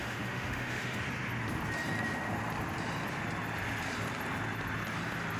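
Steady city street traffic noise from cars driving and idling along the road.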